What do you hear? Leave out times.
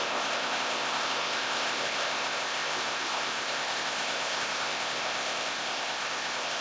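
Small waterfall on a creek, water rushing steadily over rock ledges.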